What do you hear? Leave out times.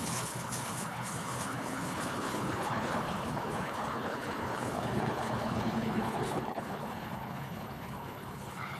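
Footsteps walking across lawn grass.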